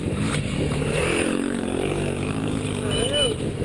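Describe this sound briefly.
Off-road motorcycle engine running steadily.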